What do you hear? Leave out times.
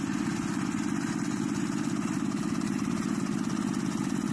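Walking tractor's engine running steadily at an even speed, a continuous drone with no change in pitch or level.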